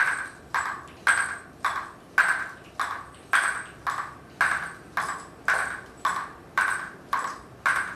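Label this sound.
metal percussion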